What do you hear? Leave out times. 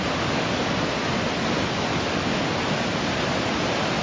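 Waterfall and river cascade: the steady, loud rush of falling and tumbling water.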